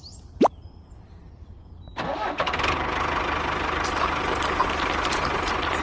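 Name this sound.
toy motor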